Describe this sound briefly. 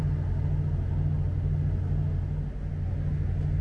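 British Rail Class 769 train running, heard from inside the carriage.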